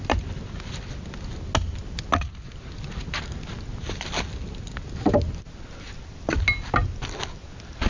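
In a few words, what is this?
wood chopping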